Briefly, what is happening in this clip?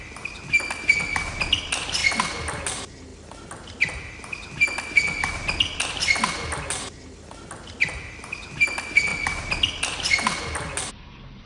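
Table tennis rally: the celluloid ball clicking off bats and table in quick exchanges, with short high squeaks in between.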